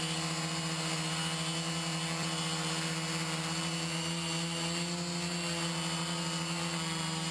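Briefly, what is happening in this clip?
Multirotor drone's electric motors and propellers giving a steady, loud hum, its pitch dipping and wavering briefly a few times as the throttle changes.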